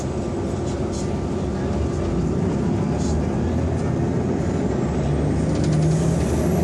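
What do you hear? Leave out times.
Cabin sound of a 2002 New Flyer D40LF transit bus under way: its Detroit Diesel Series 50 diesel engine and Allison transmission run with a steady low drone.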